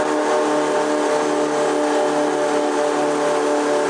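Twin stern-drive engines of a 1997 Sea Ray 280 bow rider running steadily at high speed, near full throttle, with a rush of wind and water underneath.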